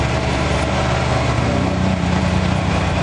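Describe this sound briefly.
Diesel engine of a small CAT tandem asphalt roller running steadily as it compacts a fresh asphalt patch, its note changing several times as it works back and forth.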